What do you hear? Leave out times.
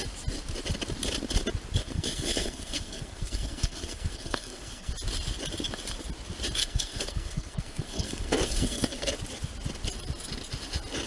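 Skis scraping and crunching over snow in short, irregular bursts, with small knocks and rustles mixed in.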